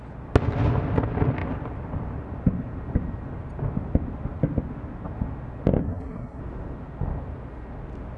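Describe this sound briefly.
Aerial firework shells bursting.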